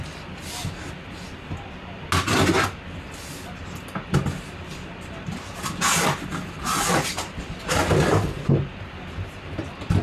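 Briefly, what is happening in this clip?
A cardboard box being cut open and unpacked.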